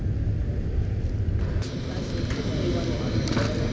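A steady low outdoor rumble with faint voices in the background.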